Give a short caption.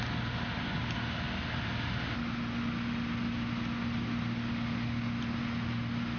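John Deere combine harvester's diesel engine and machinery running steadily: a loud, continuous low drone over a haze of mechanical noise.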